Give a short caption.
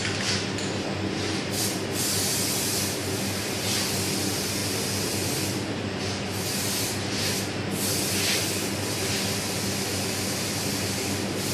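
Steady hum of kitchen machinery.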